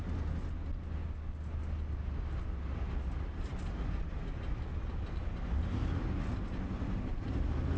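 1991 Chevrolet Camaro driving at a steady speed, heard from inside the cabin: a steady low engine drone under road and wind noise.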